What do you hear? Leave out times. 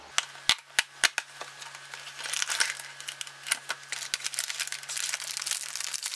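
A thin cardboard candy-kit box being torn open by hand.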